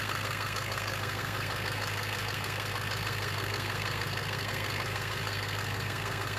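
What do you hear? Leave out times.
Ford 7.3 PowerStroke V8 turbodiesel, fitted with a Holset HX50 turbocharger, idling steadily.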